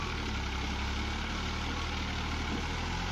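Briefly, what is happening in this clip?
Diesel tractor engine running loud and close, its speed shifting only slightly.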